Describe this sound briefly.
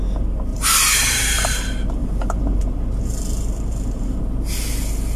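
Low, steady rumble of a truck's engine heard from inside the cab.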